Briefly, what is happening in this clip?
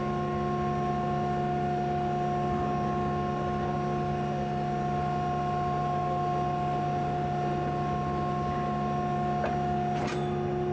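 Calbrandt low-dog railcar mover running with a steady hum of several fixed pitches while its dogs push a tank car slowly along the rail.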